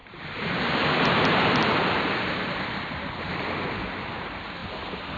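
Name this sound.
noise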